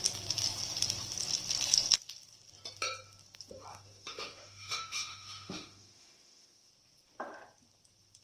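Ghee sizzling on a hot iron tawa under a stuffed paratha while a spatula spreads it over the top. About two seconds in, the sizzle drops suddenly to a faint hiss, leaving scattered soft clicks and pops.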